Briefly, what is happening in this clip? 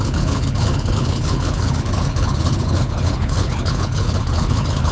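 Steady low rumble with indistinct voices in the background.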